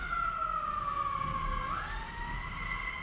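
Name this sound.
siren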